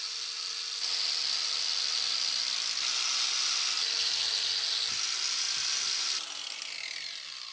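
Electric angle grinder running with an abrasive disc, sanding corrosion off an aluminium stern-drive bearing retainer housing. It is louder from about half a second in, then drops and dies away near the end.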